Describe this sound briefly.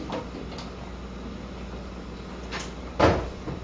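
A wooden cupboard being rummaged: a handful of separate knocks and clunks as its door and the things inside are handled.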